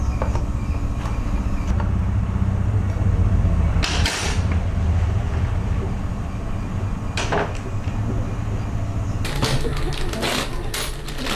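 A low steady mechanical hum with a couple of isolated knocks. From about nine and a half seconds in comes a quick run of sharp metal clinks and knocks from hand tools being worked.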